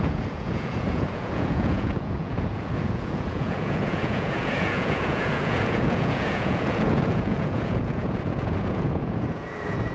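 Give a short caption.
Wind buffeting the microphone and road traffic noise while riding an e-bike in city traffic.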